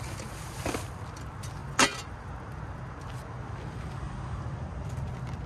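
Plastic trash bags and discarded items crinkling as they are handled in a dumpster, with one sharp crackle about one and a half seconds in, over a steady low hum.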